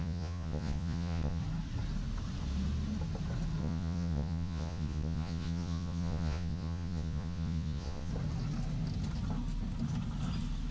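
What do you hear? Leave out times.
LS-swapped Jeep Wrangler TJ's 5.3 V8 running steadily while crawling a rocky trail, with scattered knocks and rattles as the Jeep jolts over the rocks.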